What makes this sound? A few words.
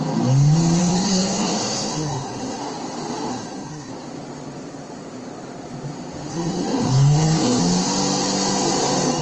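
pickup truck engine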